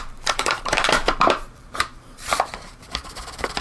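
Paper bag of all-purpose flour being unrolled and handled, crinkling and rustling in a quick run of crackles that is busiest in the first two and a half seconds and thins out after.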